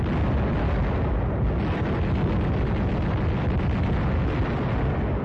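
Newsreel battle soundtrack: a loud, continuous din of gunfire and explosions, shots following one another too closely to separate. It eases slightly near the end.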